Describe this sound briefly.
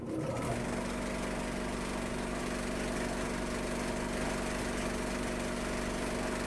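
Film projector running.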